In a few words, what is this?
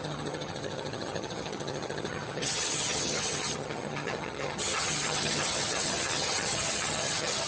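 spray gun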